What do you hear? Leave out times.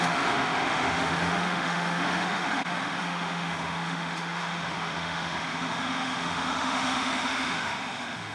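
Kubota M6040 tractor's four-cylinder diesel engine running steadily under load while it pulls a rotary tiller through a field.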